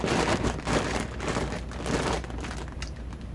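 Clear plastic bag crinkling as it is handled and turned over, in faint irregular rustles that die away about two and a half seconds in.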